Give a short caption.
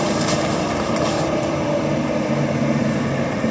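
Compact excavator's diesel engine and hydraulic flail mower head running steadily as the flail works through brush.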